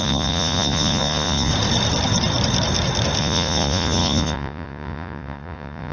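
WaterLink SpinTouch photometer spinning a reagent disk during a test: a steady high-pitched whine, stopping about four and a half seconds in when the test finishes.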